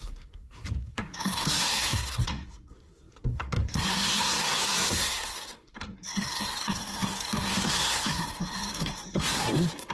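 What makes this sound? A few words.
power tool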